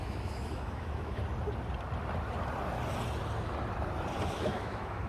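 Steady road traffic from cars passing on the roadway alongside, with wind rumbling on the microphone; a passing vehicle swells and fades around the middle.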